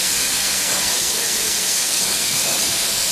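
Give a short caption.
Steady hiss of steam from a steam locomotive as its train moves slowly along, with two short knocks.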